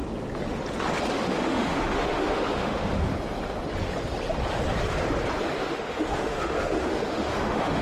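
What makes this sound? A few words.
waves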